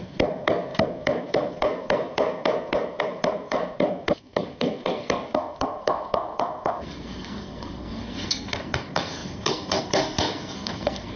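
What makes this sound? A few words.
hammer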